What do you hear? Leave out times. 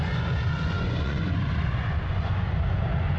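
Boeing 777-300ER's GE90 turbofans at take-off thrust: a deep, loud rumble as the jet rolls and climbs away.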